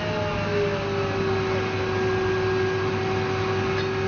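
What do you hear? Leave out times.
A machine's motor running at speed with a steady whine.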